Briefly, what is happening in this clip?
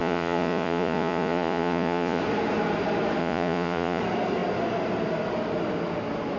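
R32 New York City subway train running into the station and braking.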